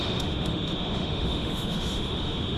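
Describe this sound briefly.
Evening pond-side ambience: a steady high-pitched insect chorus over a low, even rumble, with a few faint ticks.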